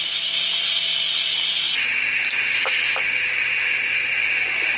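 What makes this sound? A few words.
background hiss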